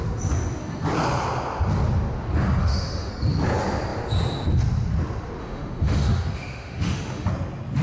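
Squash rally: the ball hitting rackets and the court walls with sharp, echoing knocks about once a second, and rubber-soled shoes squeaking on the wooden court floor between shots.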